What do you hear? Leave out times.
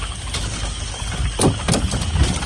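Handling noises of a gill net and fish in a wooden boat: scattered clicks and knocks as the mesh is picked off a fish and the fish are laid on the wet plank floor.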